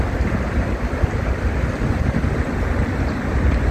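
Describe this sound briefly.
Steady rush of a shallow flowing stream with a low rumble underneath. A few faint brief sounds rise above it.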